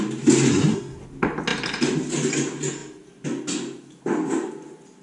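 A dog rummaging in a can of dog bones and tennis balls, the toys clattering against the can and onto the floor in several separate bursts.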